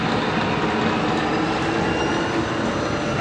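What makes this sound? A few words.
train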